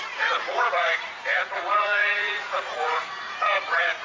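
A man's voice calling over a public-address loudspeaker, the words not made out, with one long drawn-out syllable about two seconds in.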